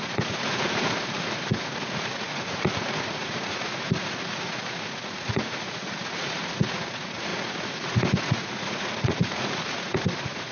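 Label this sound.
computer mouse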